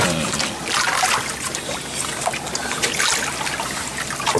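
Sea water lapping and trickling against the hull of a small outrigger boat, with scattered light taps and a sharper tap near the end.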